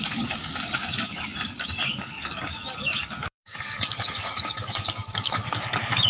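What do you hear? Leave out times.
A pair of bullocks hauling a hay-laden cart along an asphalt road: a stream of hoof clops and the cart rolling.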